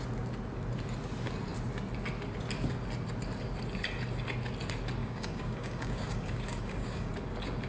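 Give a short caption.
Chewing a big bite of a Big Mac burger.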